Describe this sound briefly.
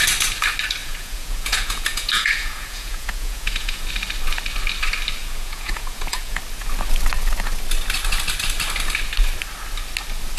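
Paintball markers firing in quick strings of shots.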